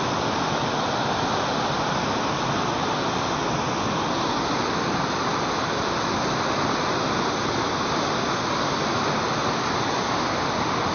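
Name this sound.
weir water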